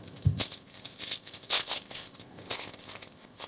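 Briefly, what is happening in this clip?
A foil trading-card pack wrapper being torn open and crinkled in the hands, in short scattered rustles.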